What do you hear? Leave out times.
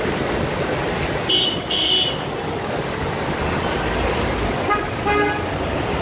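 Heavy road traffic: car, bus and motorcycle engines running close by, with several short horn toots.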